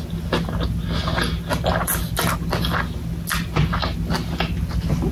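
A person chewing a mouthful of bunless burger close to the microphone: faint, irregular small clicks and soft crunches of the mouth.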